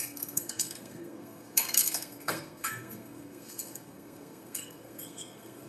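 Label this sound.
icicles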